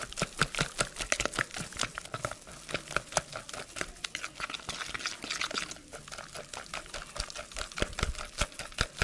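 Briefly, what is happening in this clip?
A fork rapidly beating eggs with chopped tomato and onion in a plastic bowl.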